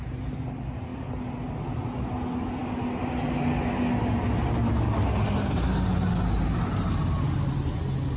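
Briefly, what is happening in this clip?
A motor vehicle driving past on the road.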